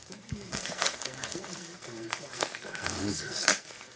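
Handling noise: scattered clicks and light crinkling, with a sharper click near the end, under faint, quiet voices.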